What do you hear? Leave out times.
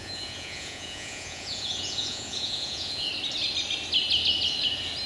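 Woodland songbirds singing, several at once, in faint overlapping trills and quick falling phrases.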